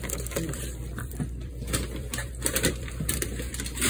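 Scattered small clicks and crinkles of a clear plastic takeout container and food being handled, over a faint steady low hum, with a brief louder rustle near the end.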